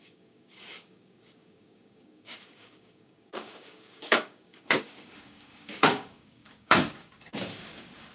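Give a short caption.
A long wooden stick knocking and scraping against a curtain rod and wall.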